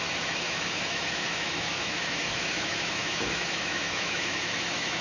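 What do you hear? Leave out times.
Large sawmill band saw running steadily and cutting lengthwise through a long timber board. The tone shifts a few times as the cut goes on.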